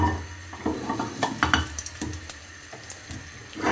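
Whole peeled small red onions being set down one at a time into a frying pan with a thin film of olive oil: a string of irregular soft knocks and clunks against the pan, loudest near the start and again near the end.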